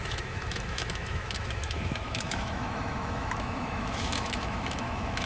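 Steady low rumble of a car cabin, with scattered sharp clicks and crackles from the phone being handled.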